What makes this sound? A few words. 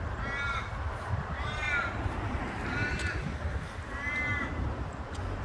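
raven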